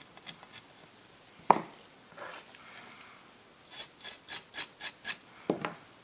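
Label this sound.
toothbrush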